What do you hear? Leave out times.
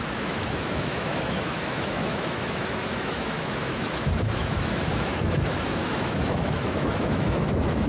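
Steady rain with thunder rumbling low.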